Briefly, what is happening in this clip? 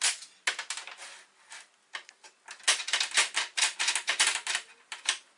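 Homemade pipe clamp made from steel pipe clattering as it is handled: its steel jaw clicks and clanks along the pipe and knocks on the steel workbench while it is set around wooden blocks. Quick runs of sharp metal clicks and knocks.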